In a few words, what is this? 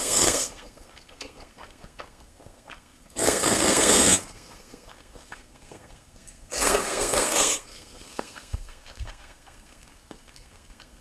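slurping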